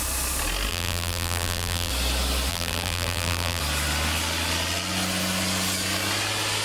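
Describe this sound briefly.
Caterpillar 3116 turbo diesel of a homemade F-250 monster truck running as the truck drives past.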